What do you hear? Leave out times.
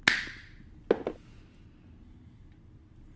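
Metal clicks from pliers working a thin steel throttle linkage wire: a few light ticks.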